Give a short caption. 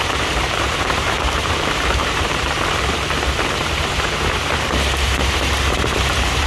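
Steady rain falling on leaves and grass under trees, an even hiss.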